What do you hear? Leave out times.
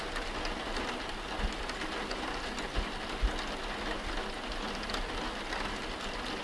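Steady rain falling.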